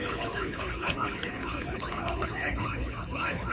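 Indistinct shouts and chatter of players and sideline spectators overlapping, with no single clear speaker.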